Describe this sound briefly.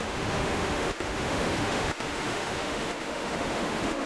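Falcon 9 first stage's nine Merlin engines firing just after liftoff: a steady, dense rushing noise.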